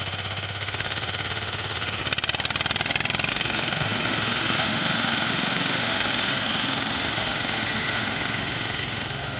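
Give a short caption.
Four-wheel reaper binder cutting wheat, its small engine running steadily under load.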